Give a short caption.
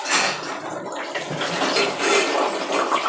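Clicks and knocks of an adjustable spanner working the geyser's water-inlet pipe nut.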